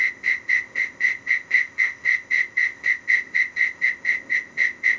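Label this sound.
chirping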